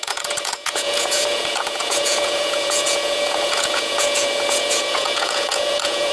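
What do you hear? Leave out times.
Scattered clicks, taps and rattles of steel tubing being positioned and clamped with locking pliers on the metal base of a chop saw, over a steady shop hum.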